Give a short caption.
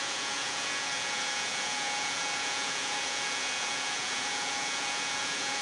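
Circular knitting machines running at steady speed: a loud, even mechanical whir with several constant whining tones and no change in pace.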